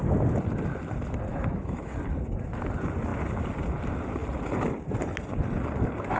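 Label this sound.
wind noise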